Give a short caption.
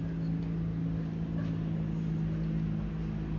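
Steady low machine hum holding a few fixed pitches at an even level.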